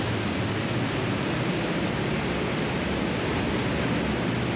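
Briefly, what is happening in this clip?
Cotton ginning plant machinery running: a loud, steady, even noise with a low hum underneath and no change throughout.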